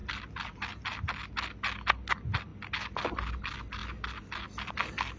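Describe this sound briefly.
Newborn kitten suckling milk from a nipple-tipped feeding syringe.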